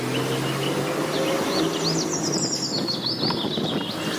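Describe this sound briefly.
A car engine runs.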